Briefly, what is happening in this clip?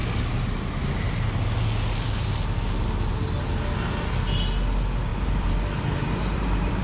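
Busy city road traffic: a steady wash of vehicle engines and tyre noise as cars and other vehicles pass close by.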